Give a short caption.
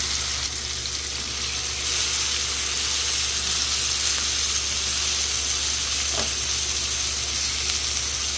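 Chopped red onion and minced garlic sizzling in a nonstick frying pan.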